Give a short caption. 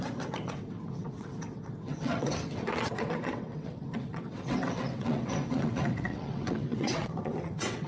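Metal screw clamps being fitted onto a wooden chair seat and wound tight: scattered light clicks and knocks of metal on wood.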